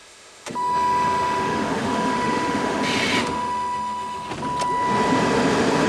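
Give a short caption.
1995 Chrysler Intrepid's 3.3-litre V6 cold-starting after sitting a couple of days in the cold.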